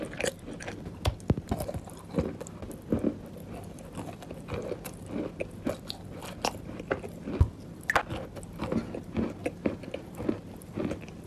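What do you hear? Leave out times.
Close-miked biting and chewing of lumps of chalk: sharp crunchy snaps and gritty crackling as pieces are bitten off and ground between the teeth.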